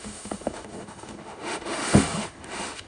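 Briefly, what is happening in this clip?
A laptop's cardboard box and packaging being opened by hand: irregular scraping, rubbing and tearing of cardboard, with a few louder sharp scrapes or rips.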